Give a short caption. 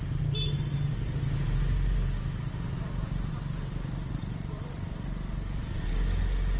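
A vehicle on the move along a rough road.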